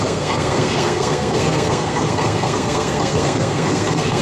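ICF passenger coaches rolling past, their wheels clattering over the rail joints in a steady clickety-clack track sound.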